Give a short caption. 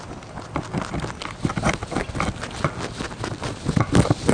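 Rabbits crunching raw cauliflower right next to a clip-on microphone.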